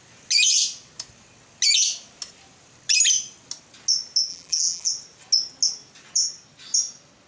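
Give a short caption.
Fischer's lovebird calling.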